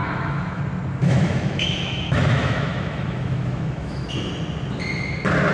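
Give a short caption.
Volleyball being struck by players' hands during a rally.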